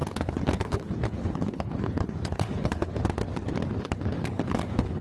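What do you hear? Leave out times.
Fireworks display recorded at the launch site: a dense, unbroken run of bangs and crackling, many rapid reports overlapping over a low rumble.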